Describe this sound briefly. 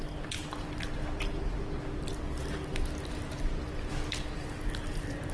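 Close-miked chewing of spicy sauce-glazed fried chicken, with scattered wet mouth clicks and smacks and sticky squishes as fingers pull at the meat. A faint steady hum runs underneath.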